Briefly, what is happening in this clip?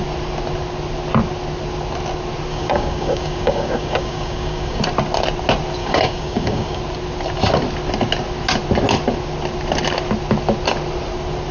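Scattered sharp clicks and light knocks from a Polaroid 180 folding camera being handled in its hard case: the metal body and case parts knocking, and the front pulled out on its bellows and scissor struts.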